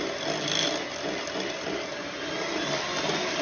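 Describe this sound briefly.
Electric hand mixer running, its beaters whipping cream cheese frosting and clattering in a glass bowl.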